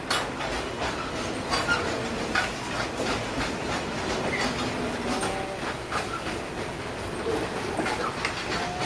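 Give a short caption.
Coal train's hopper wagons rolling steadily past: a continuous rumble with the repeated clack of wheels over rail joints.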